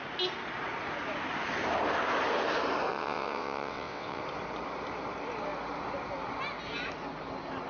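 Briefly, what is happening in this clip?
An engine passing by.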